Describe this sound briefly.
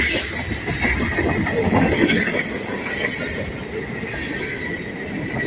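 Freight cars of a CSX train rolling past close by: a steady rumble and clatter of wheels on rail, with a continuous high-pitched wheel squeal that swells louder several times.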